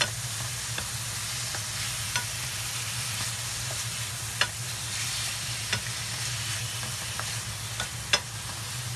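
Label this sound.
frying pan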